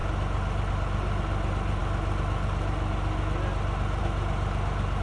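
John Deere 2240 tractor's three-cylinder diesel engine idling steadily.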